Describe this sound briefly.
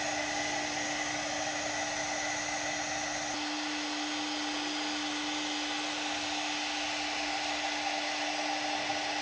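3.5 kW CNC router spindle running free at 18,000 RPM: a steady whir with one held tone over a hiss.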